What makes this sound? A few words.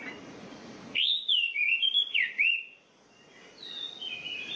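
thrush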